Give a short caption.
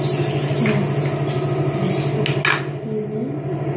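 Toothbrush and toothpaste tube being handled at a bathroom sink: rustling and scraping.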